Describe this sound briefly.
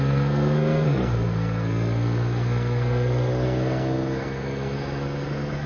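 Straight-piped exhaust of a 2004 Nissan Xterra.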